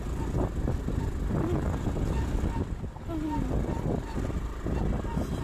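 Motorcycle riding over a rough, rocky dirt track: the engine runs steadily under a dense rumble of tyre and road noise, with frequent short knocks and rattles from the bumps.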